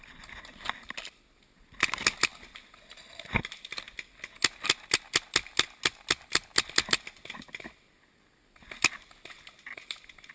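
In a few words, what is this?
paintball marker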